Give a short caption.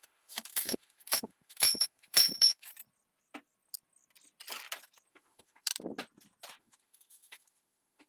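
Steel ramrod clinking and rattling against the barrel of an M1849 Kammerbuchse muzzleloading rifle during loading.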